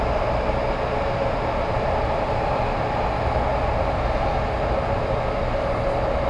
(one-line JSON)
{"title": "Sanchong District, New Taipei City - Orange Line (Taipei Metro)", "date": "2013-08-16 12:24:00", "description": "from Daqiaotou station to Sanchong station, Sony PCM D50 + Soundman OKM II", "latitude": "25.06", "longitude": "121.49", "altitude": "16", "timezone": "Asia/Taipei"}